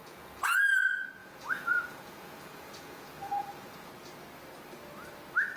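African grey parrot whistling: a loud call about half a second in, a few short whistles after it, and a sharp falling whistle near the end.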